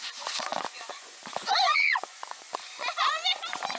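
A short, high-pitched vocal sound about halfway through and a fainter one near the end, over knocks and rustles from the camera being handled.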